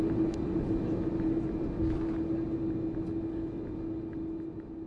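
Cabin noise of an Airbus A330 rolling on the ground after landing: a steady engine hum with one held tone over a low rumble, with a few light rattles, fading out toward the end.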